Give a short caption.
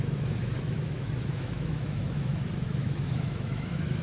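Steady low rumble of motor traffic, even throughout with no rise or fall.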